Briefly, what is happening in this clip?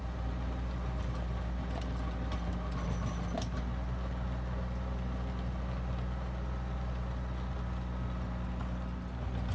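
Compact Iseki tractor's engine running steadily while driving a rotary tiller through soil. The engine note shifts a couple of times, with a few sharp clicks.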